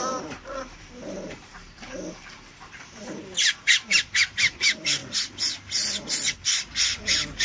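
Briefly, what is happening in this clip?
Great Dane puppies whining and yipping in short, wavering cries.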